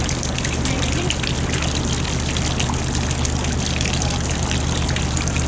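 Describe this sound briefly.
Small stone garden fountain: water spouting from its upper bowl and dribbling over the rim into the basin below, a steady splashing trickle.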